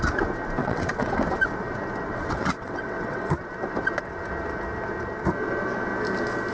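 Steady hum of a desoldering tool at work on a monitor circuit board, with scattered light clicks and taps as the tip is worked over the solder joints.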